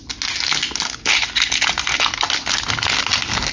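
Foil wrapper of a Pokémon trading-card booster pack crinkling and tearing as it is pulled open by hand. It starts after a short quiet moment at the beginning.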